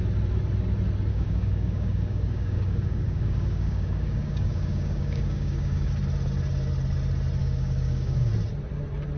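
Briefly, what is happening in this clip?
BMW E39 540i's 4.4-litre V8 running with its stock catalytic converters in place, giving a loud, steady low drone.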